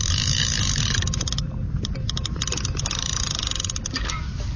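Fishing reel ratcheting in rapid clicks in two spells, the first stopping about a second in and the second near three seconds, with scattered clicks between, over a steady low rumble.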